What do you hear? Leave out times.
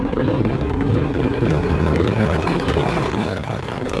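Ariane 5 rocket at liftoff, its Vulcain main engine and two solid rocket boosters burning: a steady, deep roar.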